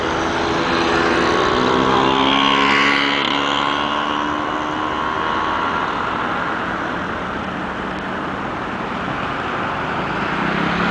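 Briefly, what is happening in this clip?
Urban road traffic: a steady bed of car and bus noise.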